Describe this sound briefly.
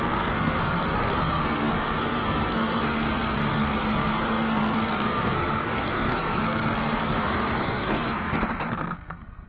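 JJRC 8HC toy quadcopter's motors and propellers whining steadily, heard through its own onboard camera.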